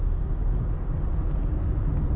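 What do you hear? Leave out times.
Steady low rumble of a moving vehicle: road and engine noise, unbroken throughout.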